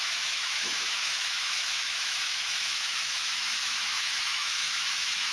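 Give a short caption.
N-gauge model Shinkansen trains running on the layout's track, heard as a steady, even hiss of small wheels on rail and model motors.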